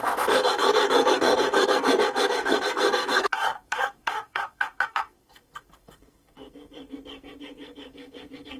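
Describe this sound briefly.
A hand file rasping along the edge of a violin's fingerboard, trimming it down.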